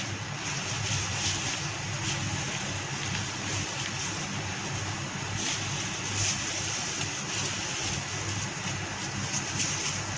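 Steady background hiss, with faint rustling and squishing from plastic-gloved hands packing mince filling into slit bitter gourds.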